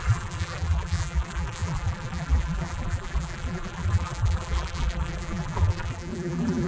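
A paintbrush loaded with oil paint dragging across a canvas in short, faint, scratchy strokes, over a low rumble. A faint steady low hum comes in near the end.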